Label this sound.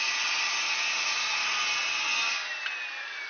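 circular saw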